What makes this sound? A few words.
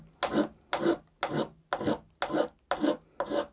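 woodworking hand tools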